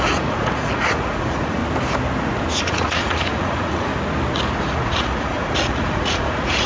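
Scissors cutting paper: faint, irregular snips with paper rustle, and one sharper click about two and a half seconds in.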